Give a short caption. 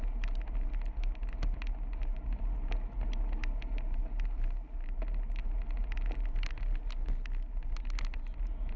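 Bicycle riding fast on a wet paved trail, heard through a handlebar-mounted camera: a steady, loud low rumble of wind and road vibration with tyre hiss, and frequent small ticks and crackles.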